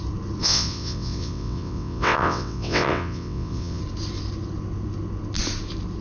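Two sharp clicks and two short scraping rustles as a plastic flip-top spice shaker is handled over a stainless steel bowl, over a steady low hum.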